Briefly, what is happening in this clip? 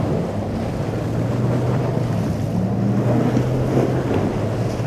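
Wind and breaking waves, with wind buffeting the microphone.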